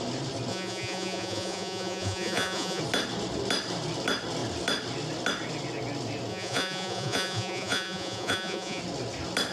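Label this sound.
hammer on anvil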